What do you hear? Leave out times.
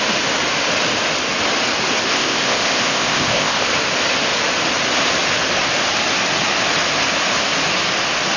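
Waterfall pouring hard: a steady, even rush of falling water.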